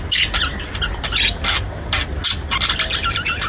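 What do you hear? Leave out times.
Budgerigars chirping and chattering.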